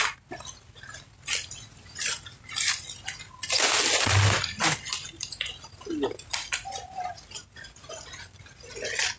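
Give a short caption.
Dry fallen leaves crackling and rustling in short, irregular bursts as a macaque mother carrying her clinging infant moves about on them.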